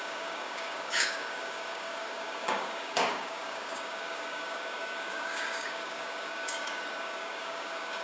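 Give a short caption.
Steady mechanical hum with a constant two-tone whine from the opened helium leak detector's running machinery, with a handful of sharp metallic clicks and taps from tools and parts being handled.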